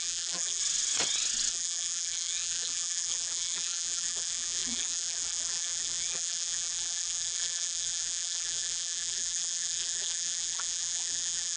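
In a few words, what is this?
ferro rod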